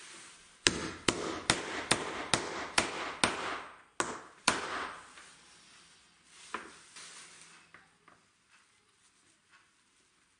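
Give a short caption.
A steel hammer drives steel M8 T-nuts into plywood knobs.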